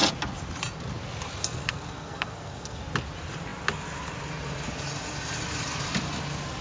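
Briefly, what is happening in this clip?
Steady low rumble of motor traffic, with a handful of sharp clinks and taps from a street noodle stall's metal utensils and trays.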